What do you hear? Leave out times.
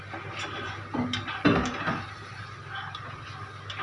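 A plastic spatula stirring and scraping a thick simmering sauce in a nonstick frying pan.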